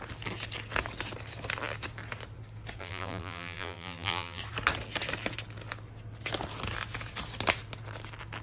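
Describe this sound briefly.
Glossy paper catalogue pages being turned and handled, rustling and crinkling in short irregular bursts over a steady low hum.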